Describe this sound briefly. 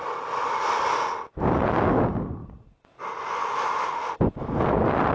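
A caller breathing heavily on the line.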